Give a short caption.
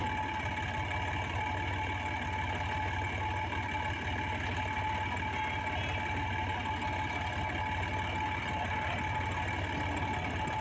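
HMT tractor's diesel engine idling steadily.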